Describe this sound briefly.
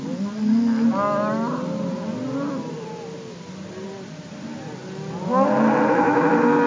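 A herd of cattle mooing continuously as it is driven across a road, many animals calling over one another.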